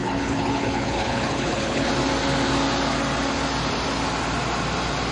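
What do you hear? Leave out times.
Wirtgen cold milling machine running: a loud, steady rumble of heavy diesel machinery.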